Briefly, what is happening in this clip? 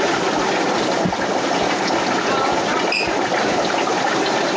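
Steady rushing of water from aquarium filtration running along rows of fish tanks.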